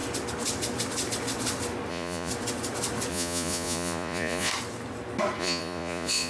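Salt being added to a pot of soup: a quick run of light ticks for about three seconds, then a few separate louder clinks of kitchen utensils against the pot.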